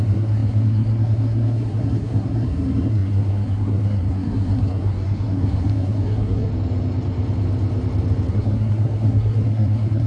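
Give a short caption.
Scania K230UB bus's 9-litre five-cylinder diesel engine running steadily.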